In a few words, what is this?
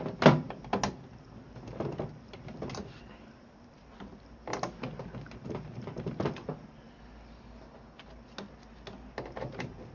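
foot massager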